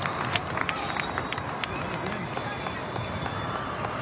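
Busy volleyball hall ambience: many overlapping voices of players and spectators, with irregular sharp smacks and knocks of balls from the surrounding courts.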